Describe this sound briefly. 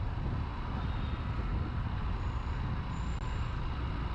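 Riding a Yamaha XTZ Crosser 150 motorcycle: a steady rush of wind over the microphone, with the bike's single-cylinder engine running underneath at a steady pace.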